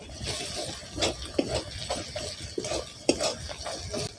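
Long metal spatula stirring and scraping fried onions and ground spices around a steel kadai, in irregular scrapes and light clinks over a faint sizzle from the hot oil.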